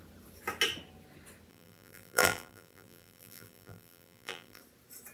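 Metal cake pans being handled as damp cotton cake strips are fastened around them: a handful of light clicks and knocks, the loudest about two and a half seconds in.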